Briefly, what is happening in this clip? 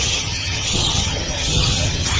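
Aerosol spray paint hissing steadily from the can.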